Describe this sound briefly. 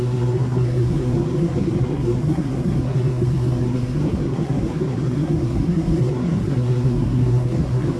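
Inside an airplane cabin in flight.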